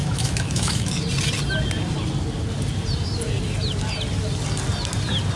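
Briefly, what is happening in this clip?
Chickens clucking in the background.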